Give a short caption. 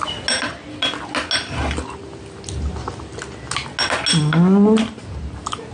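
Metal spoon clicking and scraping against a glass dessert bowl while hard, icy dessert is chewed.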